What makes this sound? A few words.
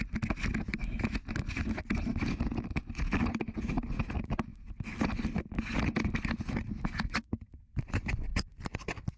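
clothing rustle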